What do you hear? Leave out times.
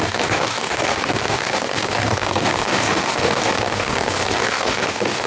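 Heavy rain pouring down steadily in a dense, even hiss.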